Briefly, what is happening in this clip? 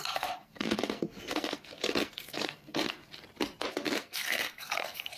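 Hard ice being bitten and chewed.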